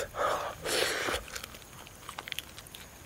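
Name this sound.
person eating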